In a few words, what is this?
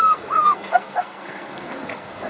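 puppies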